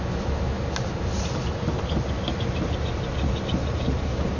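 Light clicks and small ticks of a plastic cup die being handled and set on the lower post of a Mitutoyo crystal press, with one sharper click about a second in, over a steady low hum.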